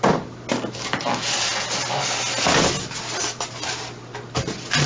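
Cardboard and plastic packing being pulled out of a printer box and handled: crinkling and rustling, with a few sharp knocks and clatters. The loudest rustle comes a little before the middle, and small clicks follow near the end.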